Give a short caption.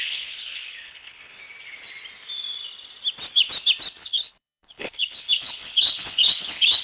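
A small songbird chirping and trilling quietly in several separate phrases of quick repeated notes, with short pauses between them.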